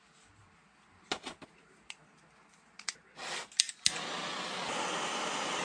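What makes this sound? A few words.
gas torch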